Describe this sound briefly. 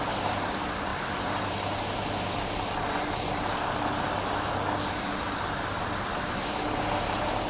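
London Overground Class 172 Turbostar diesel multiple unit running, a steady hum from its underfloor diesel engine and transmission over wheel and rail noise.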